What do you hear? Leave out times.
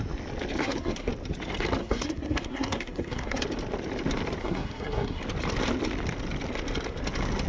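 Mountain bike riding down a rough dirt and gravel trail: a continuous low rumble from the tyres, with dense irregular clicks and rattles from the bike over stones and roots.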